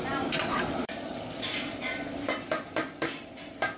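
Cooking sounds: a utensil stirring in a pot over a steady sizzling hiss, with several sharp metal clacks against the pot in the second half. The level drops abruptly about a second in.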